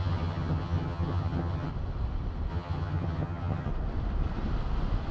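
Steady wind noise from the airflow of paraglider flight buffeting the camera's microphone, heaviest in the low end.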